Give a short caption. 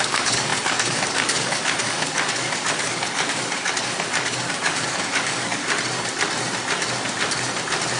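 MBO T52 buckle folding machine with four buckle plates and a knife fold unit, running and folding paper: a steady, rapid clatter of clicks over a constant hiss.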